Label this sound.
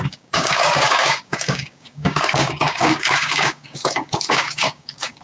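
cardboard box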